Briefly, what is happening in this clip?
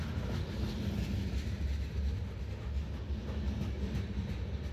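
Freight train's centerbeam flatcars rolling past: a steady rumble of steel wheels on the rails, with scattered clicks from the rail joints.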